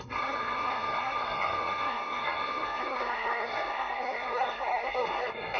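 CB radio receiver hissing with static after the transmission ends, opening with a short crackle, with a steady whistle for the first few seconds and faint, garbled voices in the noise.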